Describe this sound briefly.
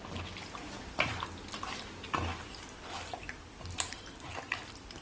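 A hand squishing and turning chicken pieces in a thick yogurt marinade in a stainless steel bowl: faint, irregular wet squelches with a few sharper clicks.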